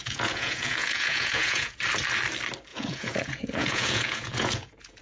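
A tangled pile of costume jewellery (metal chains, beads and earrings) clinking and jangling as hands rummage through it, a dense run of small clicks that dies away about four and a half seconds in.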